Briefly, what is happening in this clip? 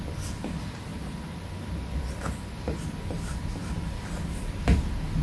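Apple Pencil tip tapping and scratching on an iPad Pro's glass screen while sketching: a run of light ticks.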